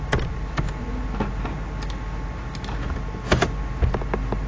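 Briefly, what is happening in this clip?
Keystrokes on a computer keyboard.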